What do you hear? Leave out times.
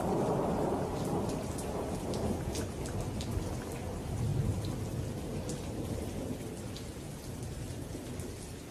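Thunderstorm ambience.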